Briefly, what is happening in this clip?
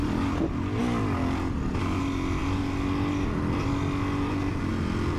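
Suzuki DR-Z dirt bike's single-cylinder four-stroke engine running while being ridden, its pitch wavering up and down with throttle changes, with a low rumble of wind noise underneath.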